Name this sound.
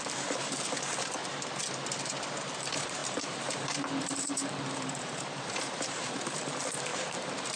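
hand tools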